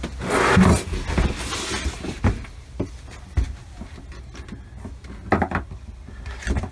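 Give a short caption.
Snap-together vinyl plank flooring being handled and fitted: sharp knocks and clacks of planks against each other and the subfloor.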